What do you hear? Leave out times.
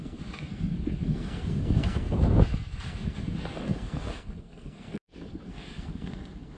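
Wind buffeting the microphone over water lapping against a kayak's hull.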